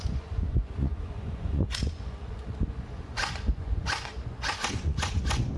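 Airsoft AK-pattern rifles firing shots one at a time, each a sharp snap. The shots come at irregular intervals, several in quick succession in the last two seconds.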